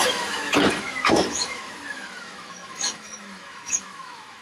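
Electric motor whine of an RC Lego Technic car running on a treadmill, gliding down in pitch as it winds down. Three sharp plastic knocks come in the first second and a half, and two faint clicks follow later.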